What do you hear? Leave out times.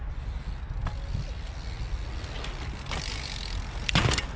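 Stunt bike's tyres rolling on concrete and its parts rattling as the rider spins the frame round in a foot jam whip.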